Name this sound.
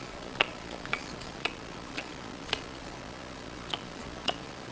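pacifier sucking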